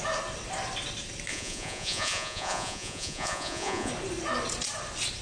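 Knife peeling cassava roots, with a few sharp cuts against the tough skin, under an animal's repeated short, high whining calls.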